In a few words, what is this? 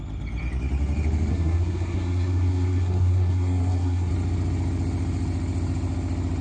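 forklift engine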